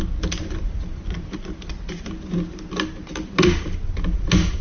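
Light irregular clicks and taps of fingers handling and pressing on a circuit board in its plastic panel housing, with two sharper clicks near the end.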